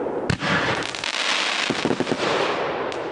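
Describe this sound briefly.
A 35-shot consumer firework cake firing.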